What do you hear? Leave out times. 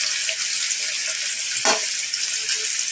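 Potato chunks frying in hot oil in a metal kadai, a steady sizzle throughout. A metal spatula clicks and scrapes against the pan now and then as the potatoes are turned.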